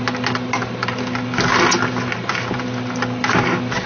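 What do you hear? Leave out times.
Plastic back cover of a Fitbit Aria scale being pried open with a plastic pry tool: irregular sharp plastic clicks and snaps as the pressed-in pins let go of their towers.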